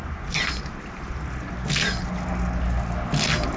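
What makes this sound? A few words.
primer bulb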